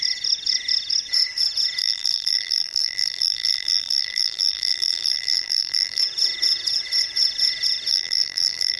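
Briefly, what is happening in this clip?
Several crickets chirping together at different pitches and rhythms.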